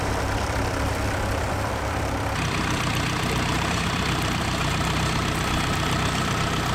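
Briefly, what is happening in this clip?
Vintage tractor engines, a Fordson Major and a grey Ferguson, running steadily as they pull mounted ploughs. The clips are joined end to end, so the engine note changes abruptly several times.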